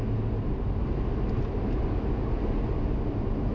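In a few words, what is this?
pickup truck engine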